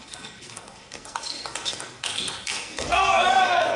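Table tennis rally: the celluloid ball clicks rapidly off the bats and table, the hits growing louder. It ends in a loud shout as the point is won.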